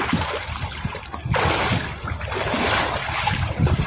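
Floodwater splashing and sloshing as a rescuer wades chest-deep toward a dog, with irregular low knocks and a steady hiss from about one and a half seconds in.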